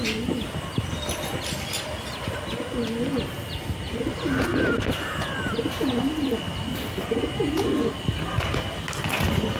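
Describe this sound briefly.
Cow mooing.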